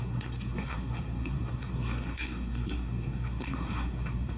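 A person chewing a mouthful of brisket sandwich, with scattered short wet clicks and smacks from the mouth, one sharper about halfway through.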